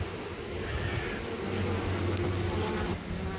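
Honey bees buzzing faintly around the hive boxes, the hum swelling a little in the middle and falling away near the end.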